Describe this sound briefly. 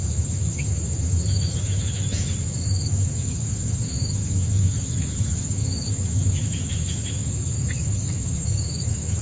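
Insects, likely crickets, trilling in a steady high drone.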